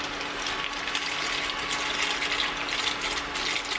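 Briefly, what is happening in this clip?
Dry elbow macaroni poured from a plastic bag into a pot of boiling water.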